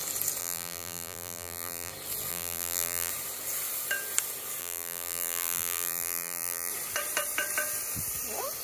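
Bell peppers and chilis frying in a cast-iron Dutch oven, a steady sizzle with a few light clicks a little after halfway through.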